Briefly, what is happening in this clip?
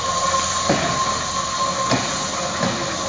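ČSD class 516.0 steam locomotive hissing steam while it turns on a turntable, with a steady high tone under the hiss.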